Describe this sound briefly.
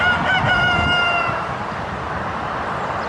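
Rufous-collared sparrow (tico-tico) singing: short phrases of a few high, down-slurred whistles, repeated several times.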